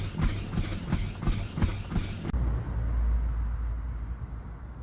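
Footfalls thudding on a running UREVO treadmill, about three steps a second over the hiss of the belt and motor. About two and a half seconds in this cuts off to a steady low rumble of wind on the microphone.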